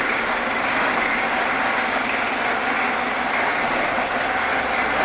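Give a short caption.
A vehicle engine running steadily, an even hum with no change in pace.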